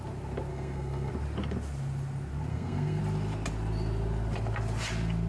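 A steady low motor hum, like a vehicle engine running nearby, growing louder about halfway through. Over it come a few light clicks and taps from a hand Torx screwdriver turning a screw out of a BMW E90 rear door trim panel.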